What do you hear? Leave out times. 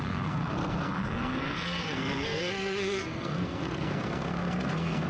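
Sport ATV's single-cylinder engine revving hard and backing off again and again as it is ridden over a motocross track, its pitch rising and falling with each burst of throttle.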